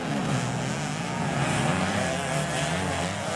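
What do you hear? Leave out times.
Several small dirt-bike engines racing together, their revs rising and falling over one another without a break.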